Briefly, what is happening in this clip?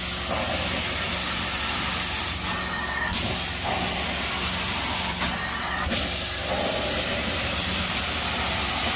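Hot-water carpet extractor's stair tool spraying and vacuuming carpeted stair treads: a steady, loud rushing hiss of suction over a steady machine hum.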